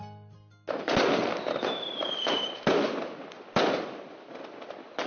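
Fireworks: about five sharp bangs, each trailing into crackle, with a high whistle that falls in pitch twice. A plucked-string tune fades out in the first second.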